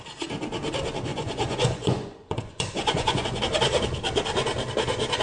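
Hand file rasping along the edge of a sheet-metal scooter fender, knocking down burrs left from drilling. Fast scraping strokes, with a short break a little over two seconds in before the filing resumes.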